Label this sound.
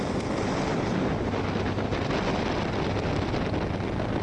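motorboat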